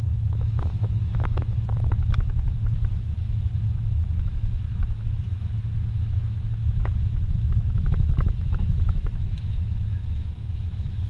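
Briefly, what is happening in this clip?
Car driving on a paved road, heard from inside the cabin: a steady low rumble of engine and tyre noise.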